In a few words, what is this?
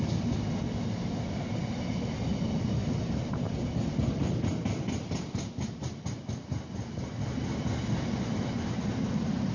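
freight train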